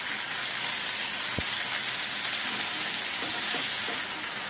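Spiced dried-fish (shutki) masala sizzling in a frying pan as it is stirred with a spatula, the masala fried down until the oil has separated. One sharp click about one and a half seconds in.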